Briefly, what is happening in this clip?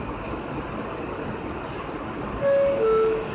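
Steady hum of an R160A subway car standing still.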